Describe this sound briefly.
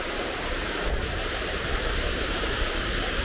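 Steady rush of water from a waterfall and the stream in the gorge below, with an uneven low wind rumble on the microphone.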